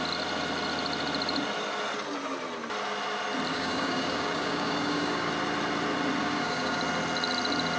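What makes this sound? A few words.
metal lathe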